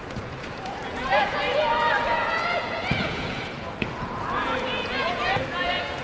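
Footballers shouting short calls to each other on the pitch, with a couple of sharp thuds of the ball being kicked.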